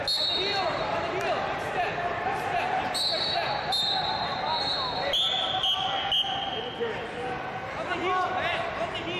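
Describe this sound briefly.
Several short, high referee-style whistle blasts at two different pitches, sounding over a constant hubbub of voices and shouting in a large echoing hall.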